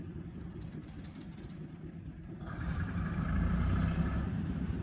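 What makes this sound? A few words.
diesel locomotive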